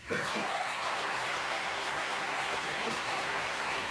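Studio audience applauding and cheering in answer to a show-of-hands question, with one voice whooping about half a second in.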